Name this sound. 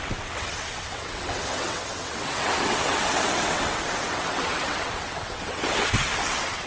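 sea waves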